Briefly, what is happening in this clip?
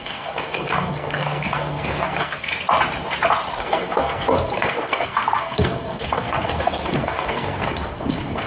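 Close-up eating sounds: chewing and crunching crispy fried yellow bass, with wet mouth smacks and the crackle of the fried fish being torn apart by hand, in short irregular clicks.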